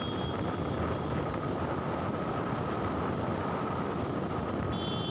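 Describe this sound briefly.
Motorcycle riding at speed, around 70 to 85 on the speedometer: wind rushing hard over the microphone over steady engine and road noise.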